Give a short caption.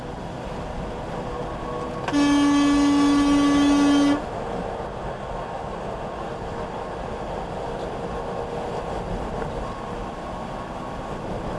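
Steady road and engine noise inside a vehicle's cab at highway speed, about 60 mph.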